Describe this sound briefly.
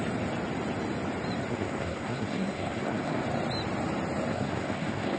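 Outdoor evening ambience beside the railway line.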